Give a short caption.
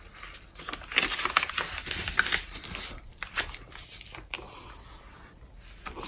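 A sheet of paper being folded and creased by hand, pressed flat against the floor.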